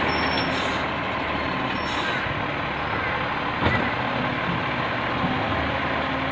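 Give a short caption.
Side-loading garbage truck running at the kerb while its automated arm grabs, lifts and tips a wheelie bin into the hopper.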